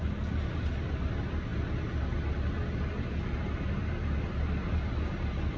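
Heavy diesel machinery running steadily: a continuous low engine rumble with a noisy hiss over it.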